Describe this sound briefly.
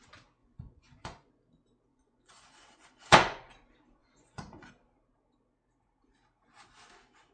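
Kitchen knife cutting a Korean radish on a plastic cutting board.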